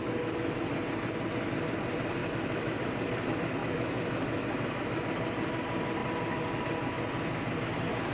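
Tractor engine running steadily while its PTO shaft drives a tractor-mounted sprayer pump, an even mechanical drone with a few steady tones through it.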